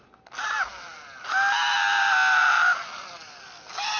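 Small battery-powered Techvac keyboard vacuum motor whining in bursts as its button is pressed: a short start about half a second in, a loud steady whine for about a second and a half, then it stops and starts again near the end. The sound is not healthy: the motor runs far too slowly to give any real suction.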